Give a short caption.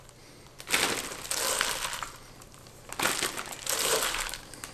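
Plastic zip-top bag and disposable plastic glove crinkling in repeated bursts as handfuls of chopped green onions are scooped from a stainless steel bowl into the bag.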